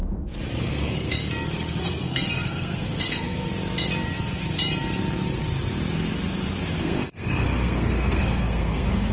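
Dome-shaped railway level-crossing warning bell ringing in a string of metallic strikes over a steady low rumble. After a sudden cut, steady road-traffic noise.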